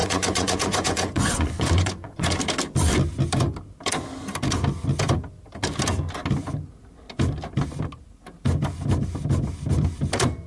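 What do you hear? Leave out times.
Inkjet printer on the verge of giving up, its mechanism running in fits and starts: short bursts of whirring and clicking broken by pauses.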